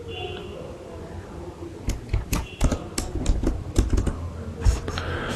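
Computer keyboard typing: light, irregular key clicks, a few at first and a busier run from about two seconds in until near the end.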